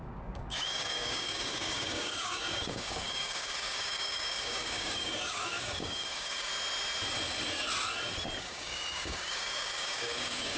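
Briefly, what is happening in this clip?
Milwaukee M18 FUEL compact band saw, with its brushless motor, cutting through 1-inch EMT steel conduit. A steady high whine from the motor and blade.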